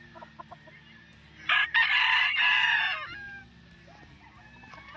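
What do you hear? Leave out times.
Several gamecocks crowing, their calls overlapping.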